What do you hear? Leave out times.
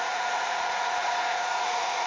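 Bosch Quattro Ion PHD5767 hair dryer running: its fan motor gives a steady whine over the hiss of blown air.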